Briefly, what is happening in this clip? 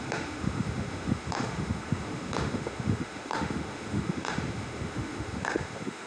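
Silicone pop it fidget toy having its bubbles pressed one by one by fingertips.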